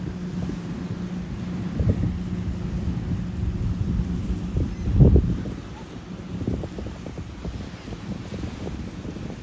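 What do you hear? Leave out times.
Wind buffeting the microphone over small waves washing in, with gusts that come and go.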